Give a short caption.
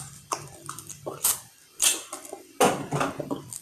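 Close-up eating sounds of boiled blue crab: chewing and biting at pieces of crab leg, with irregular clicks and crunches of shell throughout.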